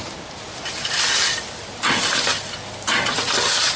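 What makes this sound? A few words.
rake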